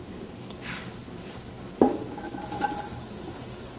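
Chopped onion scraped off a wooden cutting board into a stainless steel pot of warm oil and butter, with a low frying sizzle throughout. About two seconds in comes one sharp clang against the pot that rings briefly, followed by a few lighter knocks.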